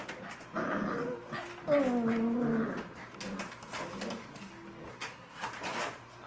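Golden retriever puppies whimpering and scrabbling at the pen with their paws, with many short scratches and clicks. A longer, drawn-out vocal sound falls in pitch about one and a half seconds in.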